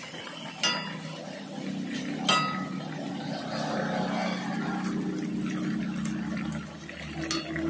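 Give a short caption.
Spiced mustard gravy bubbling and simmering in a metal kadai as the fish curry comes to the boil.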